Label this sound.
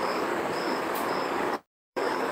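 cricket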